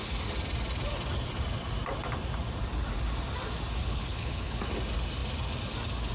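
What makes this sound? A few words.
dumpster rummaging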